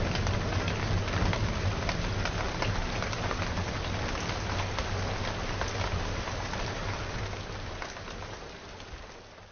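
Rain falling steadily, full of sharp drop ticks over a low rumble, fading out over the last two to three seconds.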